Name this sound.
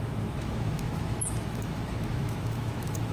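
marmoset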